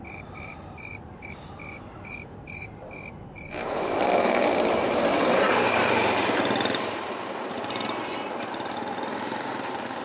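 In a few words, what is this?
traffic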